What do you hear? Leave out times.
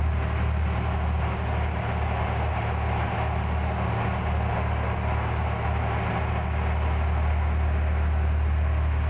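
Fishing trawler's engine running with a steady, loud low drone.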